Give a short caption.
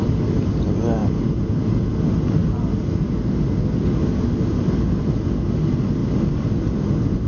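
Steady low roar of a Southwest Airlines Boeing 737's jet engines and rushing airflow, heard inside the cabin over the wing during the landing approach with the flaps extended.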